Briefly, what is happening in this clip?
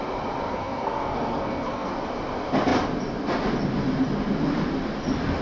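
London Underground 1992 Tube Stock train running in a Central line tunnel: a steady noise of wheels on rail.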